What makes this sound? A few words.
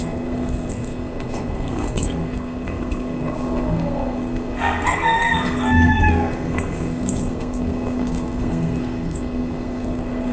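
rooster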